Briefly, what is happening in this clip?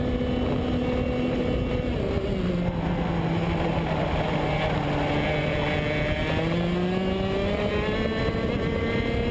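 BMB KF2 125 cc two-stroke kart engine running flat out at racing speed, heard from a camera mounted on the kart. Its pitch rises on each straight and drops as it slows into the corners, several times over.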